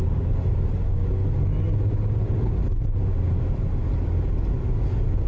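Steady low drone of engine and road noise inside the cabin of an LPG-fuelled Daewoo Rezzo minivan being driven.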